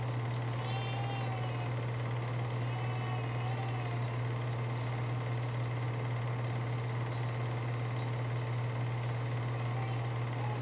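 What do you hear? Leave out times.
Film projector running steadily through the reel, an even mechanical whirr with a loud low hum.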